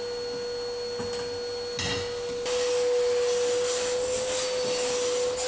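Canister vacuum cleaner running steadily with a high whine, its wand drawing air at a metal floor grille. There is a single knock about one and a half seconds in, and the rush of air grows louder from about two and a half seconds in.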